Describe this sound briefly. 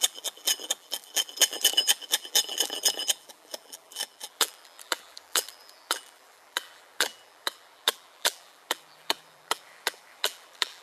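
Small hand axe hewing a birch blank held upright on a log.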